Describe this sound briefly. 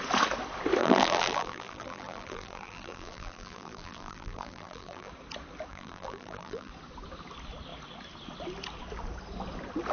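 Footsteps wading through a shallow stream.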